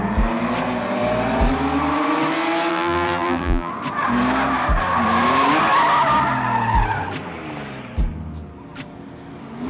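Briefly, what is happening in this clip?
A drift car's engine revving up and down through a run while its tires skid and squeal.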